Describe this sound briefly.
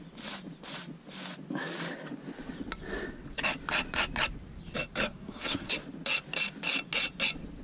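A hardwood pointing stick and a steel pointing trowel scraping over fresh lime mortar joints and brick faces, in quick series of short rasping strokes.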